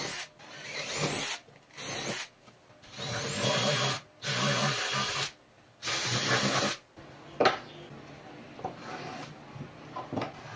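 Cordless drill boring holes through film-faced plywood, running in about six short bursts that start and stop. After the drilling comes one sharp click, then a few light taps.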